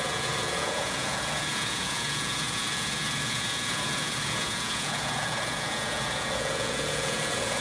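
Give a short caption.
Steady mechanical whirring of a manual maxi-roll paper cutting machine running, its spinning blade cutting a roll of tissue paper.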